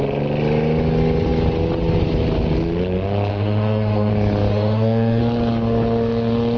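Ford Ranger pickup's engine running hard under load as the truck ploughs through deep mud. The revs dip right at the start, climb again about two and a half seconds in, and then hold high.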